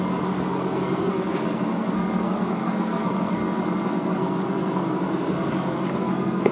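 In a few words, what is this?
machine hum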